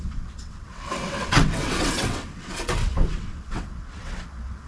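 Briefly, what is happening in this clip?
A power drill run in three bursts on a screw in a wooden shelf frame.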